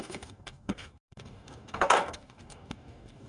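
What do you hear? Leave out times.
Scattered knocks, clicks and clatters of metal tools being handled on a steel sheet.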